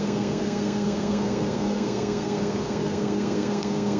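Steady low hum over a faint hiss, a background room or electrical hum, with one faint tick about three and a half seconds in.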